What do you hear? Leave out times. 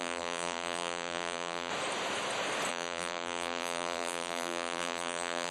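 Steady rushing of surf breaking on the shore.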